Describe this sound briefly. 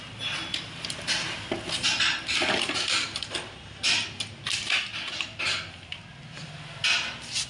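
Irregular clinks and knocks of metal engine parts and tools being handled during tractor engine reassembly.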